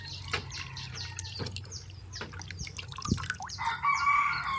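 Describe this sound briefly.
Water splashing and dripping in a plastic basin as hands wash and squeeze sliced vegetable strips.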